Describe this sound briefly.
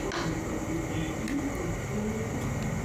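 Light clicks and taps of a laptop motherboard being handled, picked up, turned and set down on the bench.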